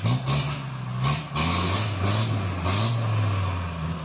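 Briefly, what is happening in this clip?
Off-road Jeep's engine revving in repeated surges as it crawls up a rough, overgrown trail.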